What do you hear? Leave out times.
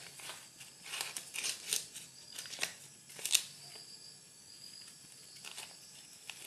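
Husks being peeled and torn by hand off a fresh ear of corn: irregular crisp rustling and ripping.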